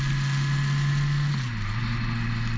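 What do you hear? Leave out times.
Motorcycle engine running under load as the bike rides along the road, its note dropping sharply at three gear changes.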